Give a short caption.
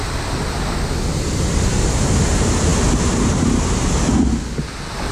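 Wind buffeting the camera microphone over the rushing of river water.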